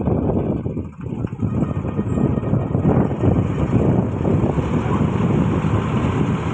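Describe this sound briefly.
Combine harvester running with its unloading auger discharging paddy grain onto a heap.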